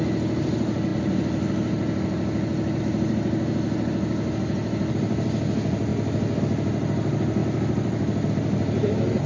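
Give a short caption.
An engine idling steadily.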